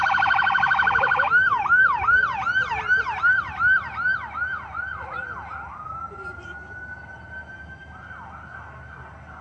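Fire truck siren warbling very rapidly, then switching about a second in to a slower pattern of repeated swoops, about two a second. Around the middle it rises in one long wail before faint swoops resume, and it grows quieter toward the end.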